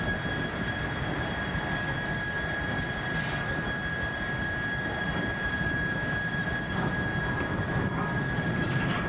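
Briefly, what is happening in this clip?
Steam-powered sawmill machinery, driven by a single steam engine below the floor, running with a steady mechanical noise.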